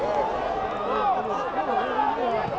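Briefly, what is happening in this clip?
Many voices of people at a football match shouting and calling over one another.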